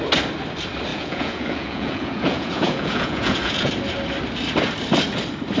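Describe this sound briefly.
Wheels of a train of open-sided narrow-gauge passenger coaches clicking over rail joints as the train rolls past and away.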